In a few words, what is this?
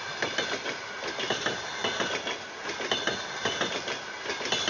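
passenger train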